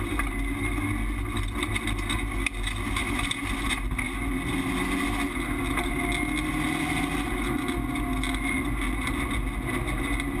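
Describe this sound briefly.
Subaru Impreza rallycross car's flat-four engine, heard from inside the stripped race cabin, running hard under race load. Its pitch rises and falls with throttle and gear changes, with a few brief knocks.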